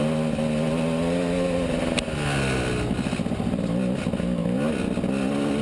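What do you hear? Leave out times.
Gas Gas EC300 300cc single-cylinder two-stroke dirt bike engine, revving up and down again and again as the rider works the throttle over rough trail.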